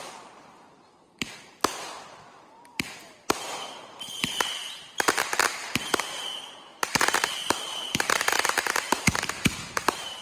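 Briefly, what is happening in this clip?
Consumer fireworks going off in quick succession.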